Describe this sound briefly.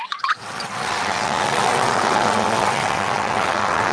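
A vehicle passing on the road.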